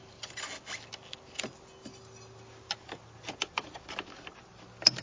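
Plastic door-trim access panel being pried off with a panel-popping tool: scattered small clicks, ticks and creaks of the plastic and its clips, with a few sharper snaps near the end as a retaining clip starts to let go.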